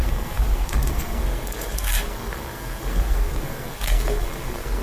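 About three separate clicks of a computer mouse as items are picked in a drawing program, heard over a low steady hum.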